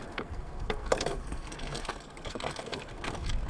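Scattered clicks and small metallic clinks of fishing tackle being handled on a boat, over a steady low rumble of wind and the boat.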